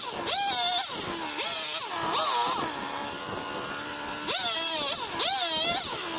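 Two-stroke petrol chainsaw revved up in about five short bursts, dropping back to idle between them, as it cuts into a log.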